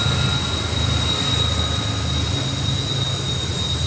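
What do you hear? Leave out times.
GE diesel-electric locomotives, a BNSF ES44AC leading a Canadian Pacific AC4400CWM on a stack train, running as they approach and growing steadily louder.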